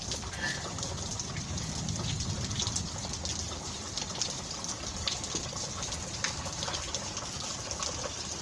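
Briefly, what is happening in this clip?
Heavy rain falling steadily: a dense, even hiss full of small drop ticks.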